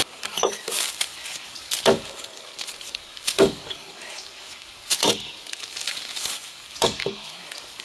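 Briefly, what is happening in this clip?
An axe chopping into a fallen log.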